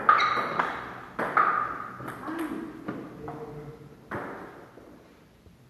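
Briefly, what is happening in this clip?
Table tennis rally.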